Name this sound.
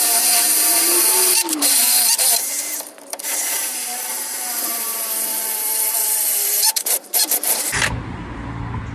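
drill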